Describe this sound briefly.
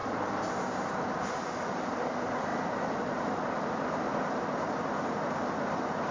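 BR Class 45 'Peak' diesel locomotive's Sulzer 12-cylinder engine running steadily as the locomotive runs round its train.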